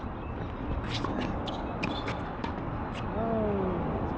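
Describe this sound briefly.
Tennis rally on a hard court: about nine sharp pocks of ball striking strings and bouncing, spaced irregularly.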